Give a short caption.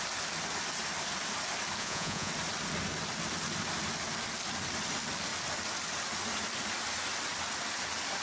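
Hailstorm with heavy rain pelting down in a loud, steady hiss.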